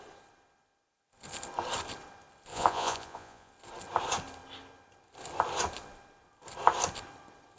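Kitchen knife slicing a raw carrot into rounds on a wooden cutting board: a crisp cut ending in a tap of the blade on the board, about one every second and a quarter, six cuts starting about one and a half seconds in.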